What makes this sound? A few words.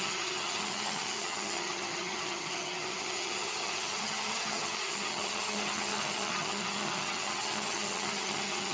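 chainsaw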